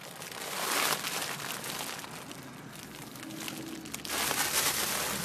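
Rushing, rustling noise of breath and a rubber helium balloon held at the mouth, as helium is drawn in from it. It swells about half a second in and again for the last second and a half.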